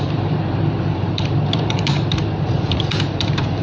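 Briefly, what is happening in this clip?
Typing on a computer keyboard: irregular clusters of keystroke clicks with short pauses, over a steady low hum.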